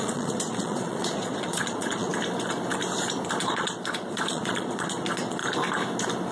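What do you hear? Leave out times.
Pomeranian crunching and chewing food, a dense run of small crunches and clicks.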